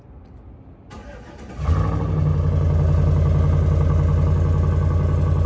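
Chevrolet 2500 pickup's engine started by remote start: the starter cranks for under a second, the engine catches about one and a half seconds in, then runs at a steady idle.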